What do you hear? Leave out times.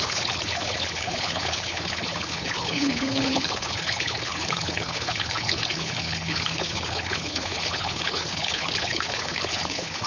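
Steady trickle and splash of running water in a garden pond, over a low steady hum.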